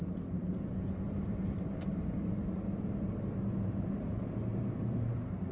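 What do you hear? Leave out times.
Car engine and road noise heard from inside the cabin while driving.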